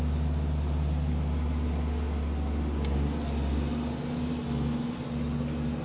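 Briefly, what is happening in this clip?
A steady low mechanical drone from construction work going on nearby. Over it come a few light metallic clicks as the throttle and choke linkage wires and springs are fitted to a small-engine carburetor.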